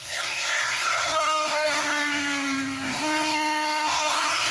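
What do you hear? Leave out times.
Handheld electric router running and cutting grooves into a hardwood board, a steady high whine whose pitch rises and falls as the bit is fed through the wood.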